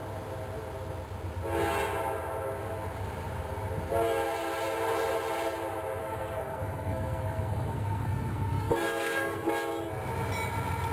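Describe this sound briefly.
CSX GE AC4400CW diesel locomotive sounding its air horn in a series of long blasts for a grade crossing as it approaches and passes, its engine rumbling underneath.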